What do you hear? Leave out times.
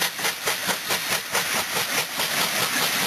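GWR 2884 Class 2-8-0 steam locomotive No. 3850 working past under steam.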